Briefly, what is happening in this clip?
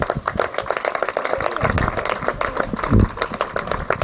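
Applause from a small crowd.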